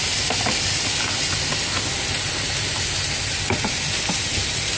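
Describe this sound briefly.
A slice of frozen pizza sizzling steadily in a frying pan on baking paper, the sizzle coming from liquid seeping out of the pizza, which the cooks put down to its frozen spinach topping.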